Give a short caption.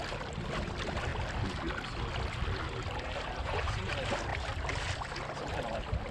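Water lapping and splashing against a Catalina 22 sailboat's hull, a continuous irregular crackle of small splashes, with wind rumbling on the microphone underneath.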